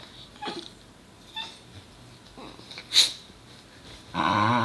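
Basenji dogs squabbling over a tail: a couple of faint short whimpers, a short sharp noise about three seconds in, then a loud low wavering growl near the end.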